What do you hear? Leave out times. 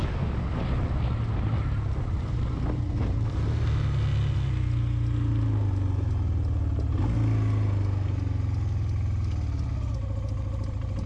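SMC Barossa 250 quad's engine running while the quad drives along a dirt track.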